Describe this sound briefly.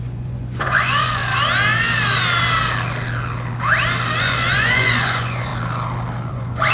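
Electric motor and propeller of an RC model plane (Typhoon 2 3D) revved in three bursts.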